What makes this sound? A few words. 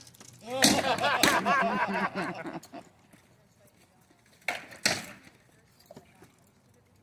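sword strikes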